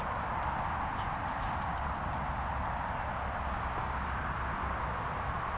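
Steady wind rumbling and buffeting on the microphone.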